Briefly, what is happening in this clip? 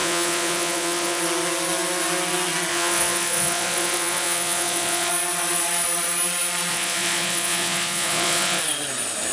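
Six-rotor hexacopter drone's electric motors and propellers hovering with a loud, steady buzzing hum and a thin high whine.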